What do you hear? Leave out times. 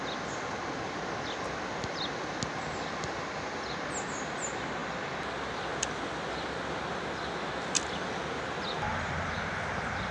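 Outdoor river ambience.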